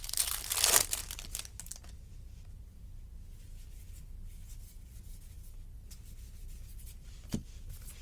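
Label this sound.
trading cards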